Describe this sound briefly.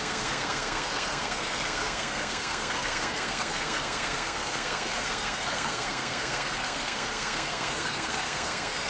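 Steady rain falling, an even hiss that holds without change.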